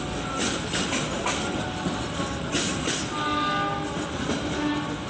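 Passenger train coaches rolling past at low speed as the train pulls out, their wheels clacking over rail joints in quick pairs, one pair per bogie, over a steady rolling rumble. A faint drawn-out tone sounds for about a second near the end.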